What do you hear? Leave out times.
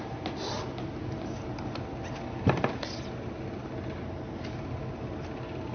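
Scattered light plastic clicks and taps from handling a laptop keyboard and its palm-rest casing.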